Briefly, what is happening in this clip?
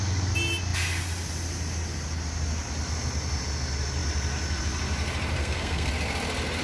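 Steady low hum of a heavy vehicle's engine running nearby, with road traffic rushing past.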